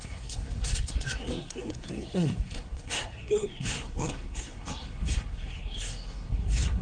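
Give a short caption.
Dogs vocalizing as they play, with several short calls that fall in pitch, and sharp clicks throughout.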